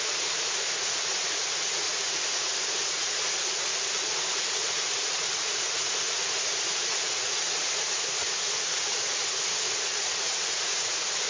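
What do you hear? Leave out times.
Waterfall cascading over rock steps: a steady, even rush of falling water.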